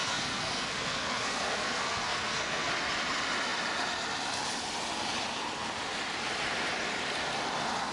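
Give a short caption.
Traffic on a wet road: a steady hiss of tyres on water that swells each time a car goes by.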